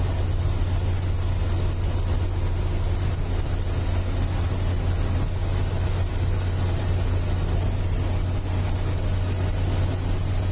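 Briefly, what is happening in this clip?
Bus engine and road noise heard from inside the driver's cabin while the bus is under way, a loud steady drone under a rushing hiss.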